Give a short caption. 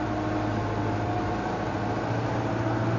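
Sonalika 75 hp tractor's diesel engine running steadily, heard from the driver's seat while it works the field with a 4-ft rotavator.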